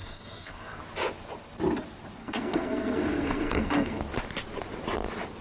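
A steady high tone stops with a click about half a second in. Then the Sony CDP-591 CD player's disc tray mechanism works: a motor whirs while the tray moves, with several sharp clicks and clunks.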